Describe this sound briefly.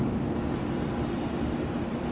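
Boeing 787-8 Dreamliner's jet engines at taxi idle as the airliner taxis past.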